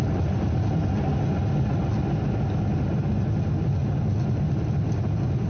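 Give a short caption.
Cabin noise of a Boeing 747 at takeoff thrust, heard from a window seat over the wing: a deep, steady engine roar.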